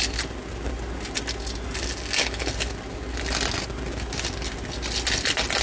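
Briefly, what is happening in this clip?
Cellophane wrapper of a 1983 Topps cello pack being torn open and crinkled by hand.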